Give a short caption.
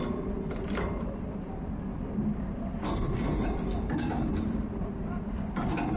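Budgies moving about a wire cage, their beaks and feet clicking and tapping on the wire bars and plastic seed feeders in four short bursts.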